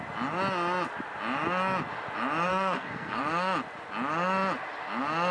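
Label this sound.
steam locomotive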